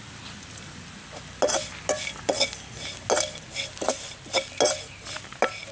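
Metal slotted spoon stirring fried pieces in a steel pan, knocking and scraping against the pan's side in a string of sharp ringing clinks, about two a second, starting about one and a half seconds in.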